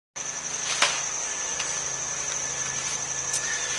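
Insects trilling outdoors in one steady high pitch, starting abruptly a third of a second in, with a single sharp click about a second in.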